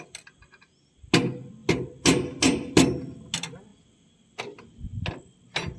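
Metal hand tools clanking against metal: a dozen or so sharp, irregular knocks, loudest in the middle, with a short lull about three and a half seconds in.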